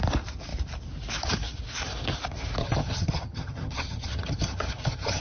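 Stiff game cards sliding and flicking against one another as a fanned hand of cards is sorted through: faint, scattered ticks and rustles.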